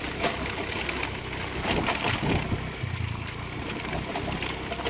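A small motorbike engine running steadily as it rides along a rough path, with irregular knocks and crunching from the bumpy surface.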